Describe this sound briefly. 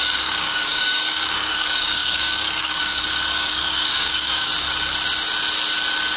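Eastwood SCT surface conditioning tool running steadily, its red abrasive drum scuffing a quarter-inch aluminium plate clamped in a vise: a constant motor whine under a strong hiss of abrasive on metal.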